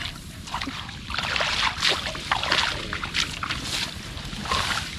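Hands splashing and sloshing in shallow muddy water, a run of irregular splashes while groping for fish in the mud.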